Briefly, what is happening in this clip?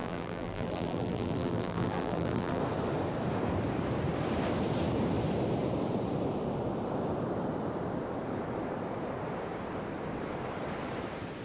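Ocean surf.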